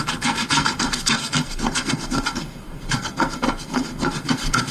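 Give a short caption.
Wooden stylus scratching the black coating off a scratch-art sheet in quick short strokes.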